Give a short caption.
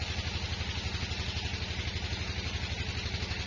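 Large band sawmill running.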